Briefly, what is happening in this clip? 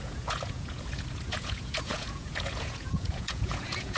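Hoe chopping into wet mud in shallow water.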